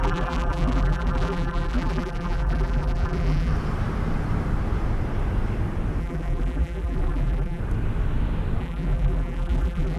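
Steady road noise of a car driving: a low rumble of engine and tyres with a hiss over it that thins out a little after the middle.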